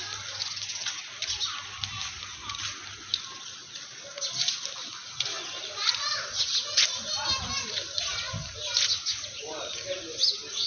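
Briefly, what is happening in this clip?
Background voices of adults and children talking and calling, with many scattered short clicks and scuffs.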